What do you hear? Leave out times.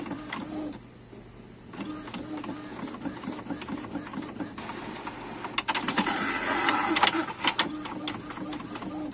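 Epson XP-255 inkjet printer printing a page.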